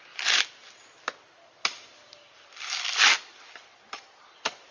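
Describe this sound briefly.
Machete chopping into a coconut's fibrous husk.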